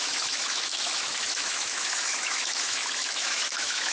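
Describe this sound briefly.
Stream water flowing steadily: an even rushing with constant fine splashing and trickling.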